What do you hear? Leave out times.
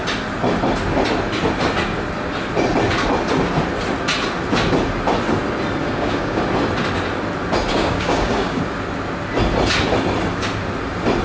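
JR West 103 series electric commuter train running, heard from inside the passenger car: a steady rumble and hum with the wheels clacking over rail joints again and again.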